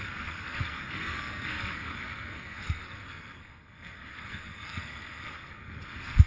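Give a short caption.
Snowboard sliding and carving through deep powder snow: a steady hiss that swells and fades with the turns, broken by several sharp, low thumps from bumps in the snow.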